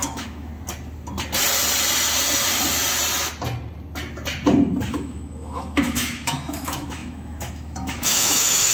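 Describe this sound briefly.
Automatic diamond saw blade laser welding machine working through its cycle.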